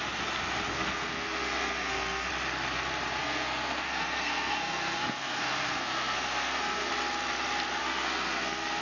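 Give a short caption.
Massey Ferguson 375 tractor's four-cylinder diesel engine running steadily while the tractor pulls a hitched implement through dry soil.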